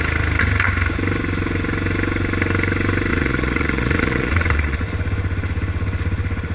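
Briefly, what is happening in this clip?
Yamaha Raptor 700's single-cylinder engine running and easing off.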